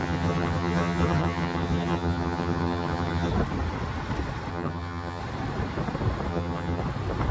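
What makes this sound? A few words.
wind noise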